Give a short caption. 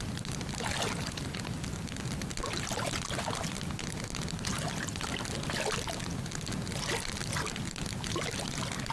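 Wood fire crackling steadily: dense, irregular pops and snaps over a constant low rumble.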